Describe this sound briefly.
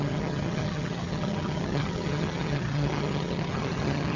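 2017 Honda Grom's single-cylinder 125 cc four-stroke engine running through an Arrow X-Kone exhaust, revving up and down as the bike rides a muddy trail.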